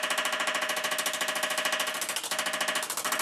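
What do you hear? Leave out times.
A few light knocks.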